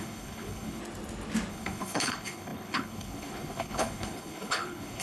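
Light clicks and clinks of metal parts being handled at a workbench: about half a dozen short, separate knocks spread over a few seconds, the loudest about two seconds in.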